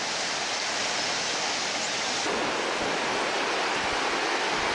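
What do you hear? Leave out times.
Steady wash of ocean surf in a rocky cove heard from the cliff high above it, mixed with wind.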